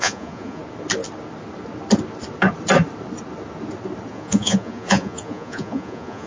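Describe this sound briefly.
Irregular light clicks and knocks, about a dozen, some in quick pairs.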